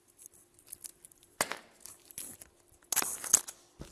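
Paper being handled on a tabletop: scattered rustles and small clicks, with a louder burst of crinkling about three seconds in.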